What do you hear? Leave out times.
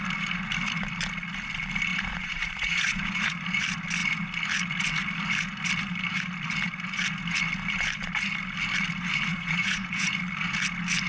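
Single-speed Specialized bicycle being ridden on a trail, heard through a GoPro mounted on the frame's top tube.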